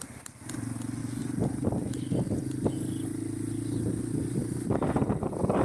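Small street motorcycle's engine running at low speed with a steady drone, heard from the rider's seat. About four and a half seconds in, wind noise on the microphone comes in.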